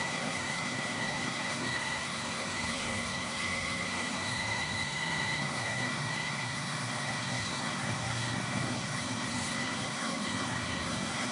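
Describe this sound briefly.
Bosch GSB 21-2 RE drill in a drill stand running steadily while a 20 mm Forstner bit bores through multiplex plywood.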